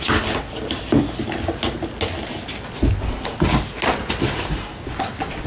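A golden retriever rummaging through an open suitcase, giving irregular knocks, clatter and rustling as it noses and paws at the packed things. Sharp knocks come about a third of a second in, just past a second and around four seconds.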